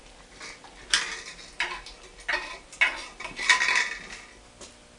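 A handful of sharp clattering knocks of hard objects being handled, about five in all between one and four seconds in, the last the loudest with a brief ringing rattle.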